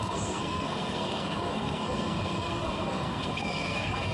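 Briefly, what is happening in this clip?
Steady outdoor background noise: a low rumble under a constant hiss, like distant traffic.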